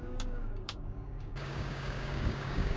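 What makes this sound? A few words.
tractor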